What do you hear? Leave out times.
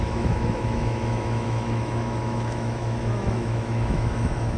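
Hot-air balloon's propane burner firing.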